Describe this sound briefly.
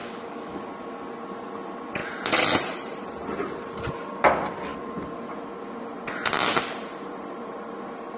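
Lincoln Electric Power MIG 210 welder laying short tack welds on a steel door panel.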